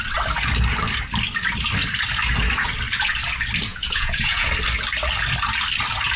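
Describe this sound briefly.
Kitchen tap running into a stainless steel sink, the stream splashing over raw chicken pieces being rinsed by hand.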